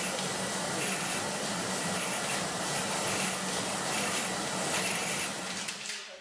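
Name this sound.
silk reeling machine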